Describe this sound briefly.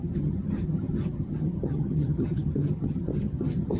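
Oil pastel stick scratching on paper in many short, quick colouring strokes. Faint.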